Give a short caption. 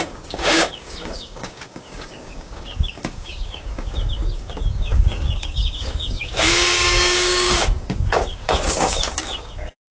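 Cordless drill driving screws into wood in four short runs of motor whine.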